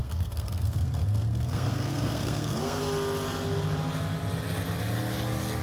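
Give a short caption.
Turbocharged Ford Fairmont station wagon's engine idling steadily at the drag strip.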